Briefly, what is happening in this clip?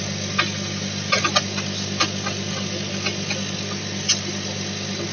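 Scattered light clicks and taps, about six in all, of a small screwdriver and fingers on a laptop's motherboard and plastic chassis while screws are sought and removed, over a faint steady hum.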